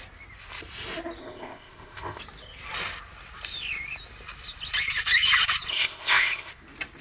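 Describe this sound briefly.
Expanded polystyrene sheets squeaking and scraping as a giant needle is pushed through them and rope thread is drawn through the holes, in irregular bursts.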